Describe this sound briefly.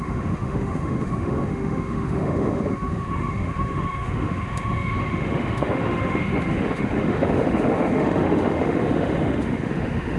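Jet airliner's engines.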